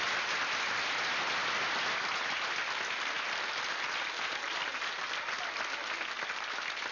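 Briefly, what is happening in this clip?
A large theatre audience applauding.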